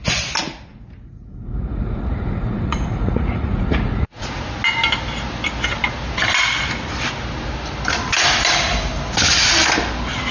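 Double-horizontal tube and extrusion punching unit at work: a series of sharp metallic snaps as the punches go through aluminium extrusion, with clinks of the metal part being handled and a longer noisy burst near the end of the run.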